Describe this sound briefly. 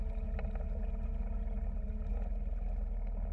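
A small boat's motor running at a steady pitch.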